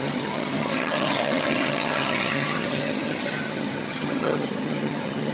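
Toilet flushing, water rushing freely down the drain and the bowl refilling now the clog in the trap has been cleared. It gets louder about a second in, and there is a brief click about four and a half seconds in.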